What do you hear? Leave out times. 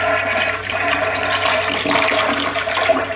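1989 American Standard Glenwall wall-hung toilet flushing.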